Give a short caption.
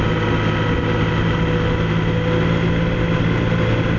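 Motorcycle engine running while riding through town.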